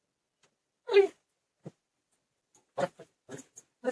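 A single short cat meow about a second in, then a few faint brief sounds near the end.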